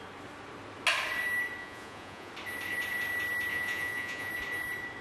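Microwave convection oven's control panel beeping as it is set to preheat to 200 degrees: one sharp high beep about a second in, then a steady high beep lasting about three seconds with button clicks through it.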